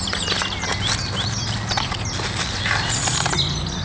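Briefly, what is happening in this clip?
A small cardboard product box being opened by hand: flaps scraping and rustling.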